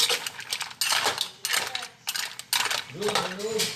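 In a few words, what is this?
utensils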